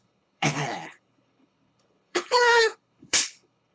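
A man's voice making wordless noises: a short rough grunt, then a held high-pitched squeal, followed by one sharp smack.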